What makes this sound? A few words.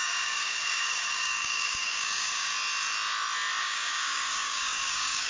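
circular saw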